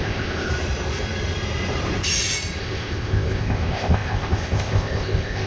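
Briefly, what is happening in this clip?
Freight train cars rolling past close by: a steady rumble and clatter of steel wheels on rail, with faint high wheel-squeal tones at times.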